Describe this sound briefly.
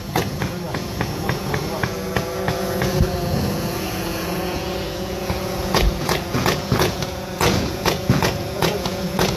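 Paintball markers firing.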